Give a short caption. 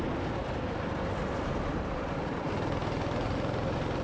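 Go-kart engine running hard, heard from the driver's seat as the kart laps the track.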